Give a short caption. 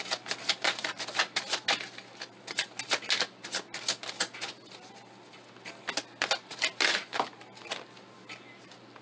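A tarot deck being shuffled by hand: rapid runs of crisp clicking and slapping of cards, in two long bursts with a few louder single snaps and short pauses between.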